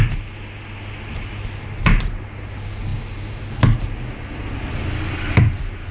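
Long knife cutting slices off a frozen, nut-coated kulfi roll, the blade knocking down onto the foil-covered surface four times, about every two seconds. A steady low hum runs underneath.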